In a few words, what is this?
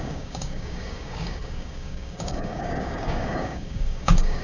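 computer mouse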